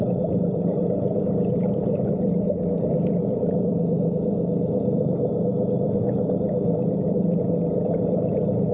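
Underwater diver propulsion scooter running steadily: a constant motor and propeller hum with a few held tones, heard underwater.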